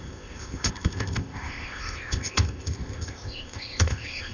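Computer keyboard being typed on: scattered, irregular key clicks, with two louder presses a little past the middle and about three and a half seconds in.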